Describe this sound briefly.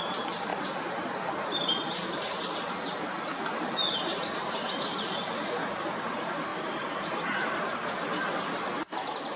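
Breeze rustling through tree leaves as a steady hiss.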